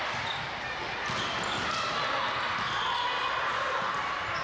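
Sports-hall noise during a volleyball rally: many overlapping voices calling and talking, with thumps of the ball being played and a few short sneaker squeaks on the court floor.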